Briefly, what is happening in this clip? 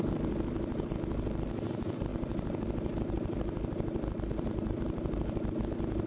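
Off-road 4x4's engine running steadily at low revs.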